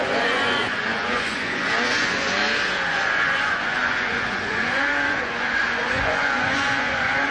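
Two-stroke racing snowmobile engines revving, their pitch rising and falling again and again as the sleds race by.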